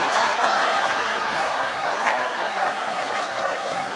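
Laughter from many people together, a continuous wash of overlapping laughs that eases off a little after about two seconds, like an added laugh track.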